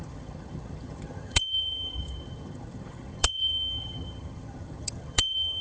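Dome bicycle bell with a thumb-lever striker rung three times, about two seconds apart: each a sharp ding that rings on one bright tone and fades within about half a second.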